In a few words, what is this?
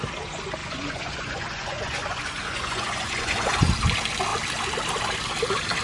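fountain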